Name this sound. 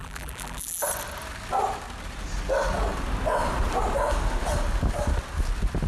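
animal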